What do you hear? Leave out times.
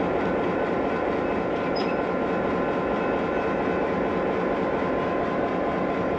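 Diesel-electric road-switcher locomotive standing with its engine running, a loud, steady drone with several held tones that does not change.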